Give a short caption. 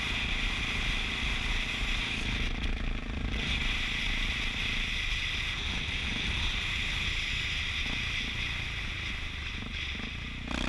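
Honda XR650L single-cylinder four-stroke engine running under way on the road, with a steady rush of noise over the helmet camera.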